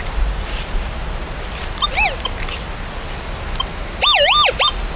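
An animal's whistled calls: two short bouts of notes that swoop up and down in pitch, the first about two seconds in and a louder one near the end.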